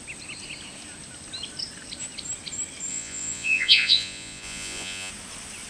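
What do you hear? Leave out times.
Birds chirping.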